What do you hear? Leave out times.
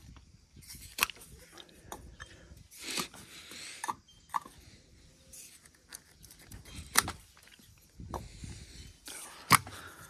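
Lug nut covers being pulled off a semi truck's aluminum steer-axle wheel: scattered clicks and knocks at uneven intervals.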